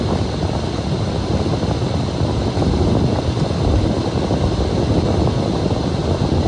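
Steady road noise inside a moving car: a low rumble from the tyres on a snow- and slush-covered street, mixed with the engine.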